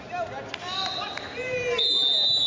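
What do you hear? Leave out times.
Spectators and coaches talking and calling out over each other at a wrestling match.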